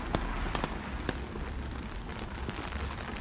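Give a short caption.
Steady rain on a city street.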